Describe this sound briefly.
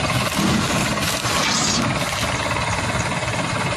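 Diesel engine idling steadily.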